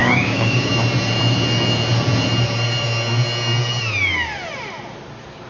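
Bread dough maker's kneading motor: after a click it spins up with a rising whine, runs with a steady high whine over a low hum, then winds down with a falling whine and stops about four and a half seconds in.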